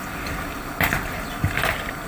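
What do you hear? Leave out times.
A metal slotted spoon stirring yogurt through a pasta salad in a ceramic bowl: soft wet mixing.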